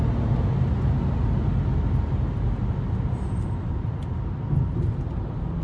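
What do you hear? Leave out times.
Tuned BMW 340i's 3.0-litre turbocharged straight-six heard from inside the cabin under hard acceleration.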